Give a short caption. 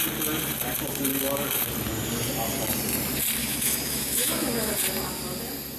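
TIG welding arc hissing and crackling as filler rod is fed into a joint on steel exhaust tubing, over a steady electrical hum.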